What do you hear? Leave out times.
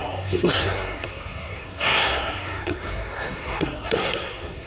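A person gasping and breathing hard through the mouth from the burn of very spicy food.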